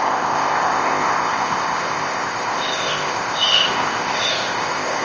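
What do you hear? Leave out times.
Steady high-pitched drone of insects.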